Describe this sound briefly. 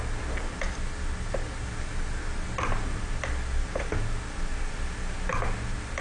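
Computer mouse buttons and keyboard keys clicking: about a dozen faint, irregular clicks over a steady low hum.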